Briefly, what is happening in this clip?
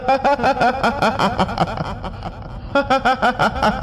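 A woman's rapid "hihihi" cackling laugh, voiced as a kuntilanak ghost, in four long runs of quick, even syllables with short breaks between.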